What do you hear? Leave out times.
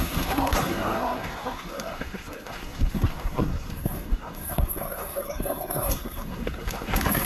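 Riders' voices talking and calling at a distance, with scattered knocks and rattles from mountain bikes rolling over dirt and roots.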